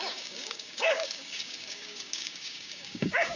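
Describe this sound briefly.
Border collie barking in short, sharp barks while running an agility course.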